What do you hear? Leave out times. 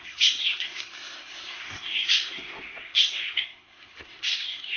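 Clear plastic packaging crinkling and rustling in irregular bursts as it is handled, with a few dull knocks of parts being moved in a cardboard box.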